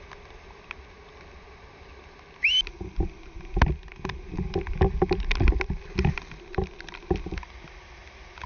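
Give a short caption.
Whitewater rapids rushing.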